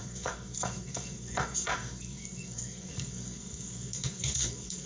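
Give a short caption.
Chef's knife chopping garlic cloves on a wooden cutting board.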